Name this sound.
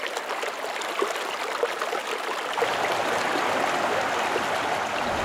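running water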